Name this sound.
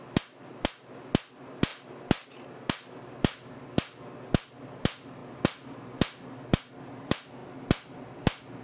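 spark discharge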